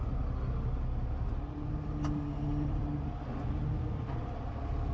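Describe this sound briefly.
Case tractor engine running steadily under load while pulling a seed drill across the field, heard from inside the cab.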